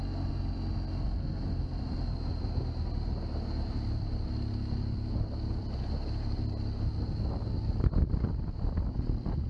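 2004 BMW R1200GS's boxer-twin engine running steadily under way, heavy wind noise on the microphone over it. The sound drops out for a moment just after the start.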